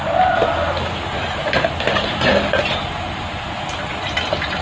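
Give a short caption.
Wet squelching and trickling as hands squeeze grated coconut over a plastic strainer, with coconut milk dripping and splashing into an aluminium pot below.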